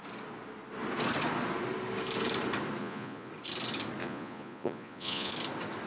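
Socket ratchet with a 7 mm hex bit clicking in four short runs, about a second apart, as it undoes the lower brake caliper guide bolt. There is a single sharp click just before the last run.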